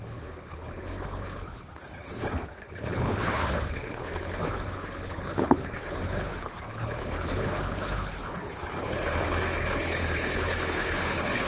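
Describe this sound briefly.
Toyota HiLux SR5 pickup's engine labouring in low-range four-wheel drive as it climbs a rough gravel hill with active traction control on.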